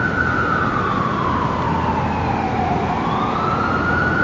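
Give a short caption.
Emergency vehicle siren in a slow wail.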